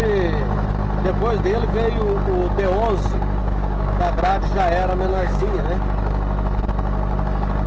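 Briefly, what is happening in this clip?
Steady low drone of a vehicle engine heard inside the cab while driving, with a man's voice talking on and off over it.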